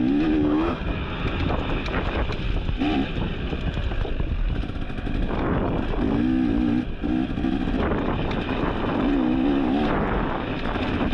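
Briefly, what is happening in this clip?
Off-road dirt bike engine revving up and down over and over as the rider works the throttle along a tight trail, with a few sharp knocks along the way.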